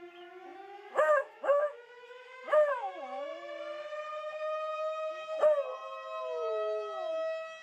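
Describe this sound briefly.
A Bluetick coonhound howling at a fire siren. The dog gives about nine loud howls, each starting sharply and sliding down in pitch. Under them the siren holds a steady tone that slowly rises and falls.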